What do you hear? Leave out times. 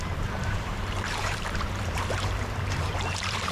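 Hooked trout splashing and thrashing at the surface in shallow water as it is brought to the net.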